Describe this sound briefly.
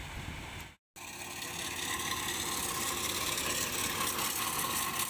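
Kubota combine rice harvester running steadily while harvesting, its diesel engine and machinery making a continuous drone.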